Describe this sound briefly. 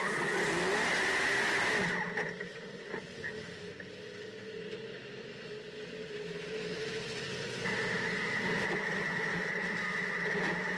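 Dirt modified race car's V8 engine heard from inside the cockpit, running hard at racing speed.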